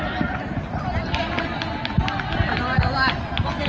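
Open-air ambience of a football match: distant voices of players calling across the pitch. A run of light ticks comes in the second half, with two dull thuds about two and three seconds in.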